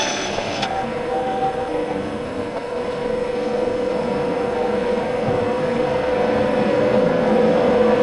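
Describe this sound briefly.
A train passing close by.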